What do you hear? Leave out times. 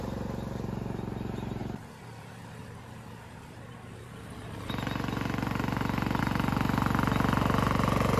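A vehicle engine running steadily with a low rumble, broken by several abrupt cuts where the level drops and jumps back.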